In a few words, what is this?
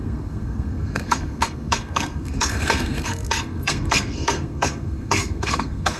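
clicks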